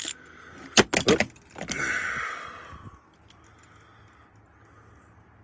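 Metal clinks and clicks of a chrome T45 Torx bit socket being handled and fitted onto a ratchet, with a quick cluster of sharp clicks about half a second in. A brief hiss follows and fades, leaving a faint low hum.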